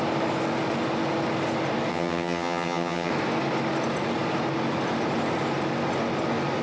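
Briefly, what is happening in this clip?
Cummins ISL 280 diesel engine of a 2012 Gillig BRT transit bus running steadily under way, heard from inside the cabin with road and tyre noise. A thin steady whine sits over the drone for most of the stretch.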